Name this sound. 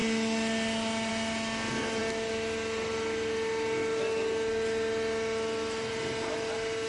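hydraulic baler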